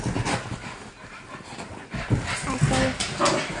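Small dogs scuffling in play on a couch, panting, with scattered soft thumps and rustles as they move.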